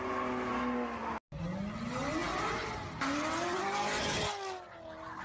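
A sports car engine running at a steady pitch, then an abrupt cut. After the cut a sports car engine revs hard, its pitch climbing and then falling, with loud tyre squeal for about a second and a half as the car slides.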